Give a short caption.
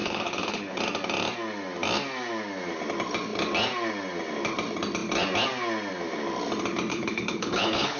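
Husqvarna 266 XP two-stroke chainsaw running through a custom exhaust pipe that replaces its stock muffler.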